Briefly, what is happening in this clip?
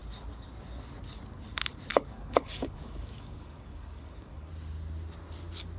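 Wood fire crackling with small snaps over a low steady rumble.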